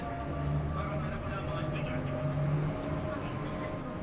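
Steady drone of a bus engine heard from inside the passenger cabin.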